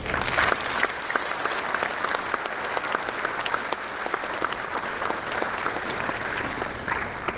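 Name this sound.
audience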